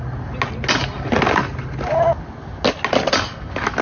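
Skateboard wheels rolling on concrete, with a series of sharp wooden clacks and knocks from boards popping and landing, the thickest cluster about one and a half seconds in and a few more around the three-second mark.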